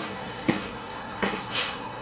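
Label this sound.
engine rotation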